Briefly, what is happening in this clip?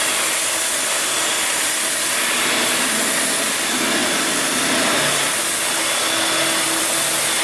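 A 100 mm woodworking belt sander running steadily while its belt sands paint off a steel structure. It makes a continuous hiss with a faint, steady high whine, at an even level throughout.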